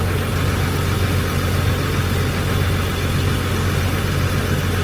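Flatbed tow truck's engine idling with a steady low drone.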